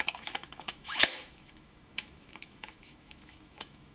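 AR-15 collapsible stock being worked off its buffer tube: a quick run of sharp plastic-and-metal clicks, one louder clack about a second in, then a few light scattered clicks.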